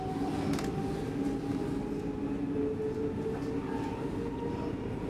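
X10 electric commuter train heard from inside the carriage while accelerating away from a station. Its motors whine with a slowly rising pitch over a steady rumble of the wheels on the track.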